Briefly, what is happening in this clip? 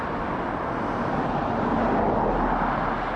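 Heavy truck tractor units driving past one after another with their diesel engines running, and drivers sounding air horns.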